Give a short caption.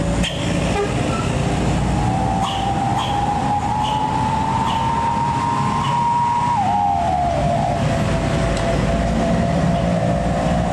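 Diesel engine of a Nissan Diesel–chassis Tadano truck crane pulling under load up a hill.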